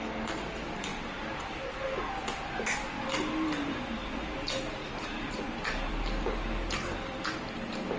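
A person chewing food up close, with irregular wet mouth clicks and smacks, about a dozen scattered through it.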